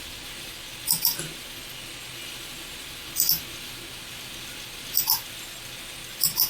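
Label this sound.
computer mouse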